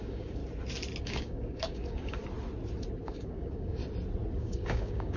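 Paintbrush dabbing and scraping acrylic paint in a plastic plate: a few faint, scattered clicks and scrapes over a steady low room hum.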